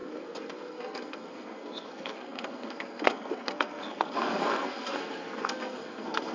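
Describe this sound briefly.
Ride-on 7.5-inch gauge miniature train running along its track: a steady whine that drifts slowly in pitch, with irregular clicks of the wheels over the rail joints.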